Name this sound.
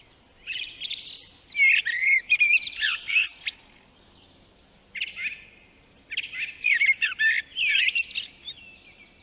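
songbird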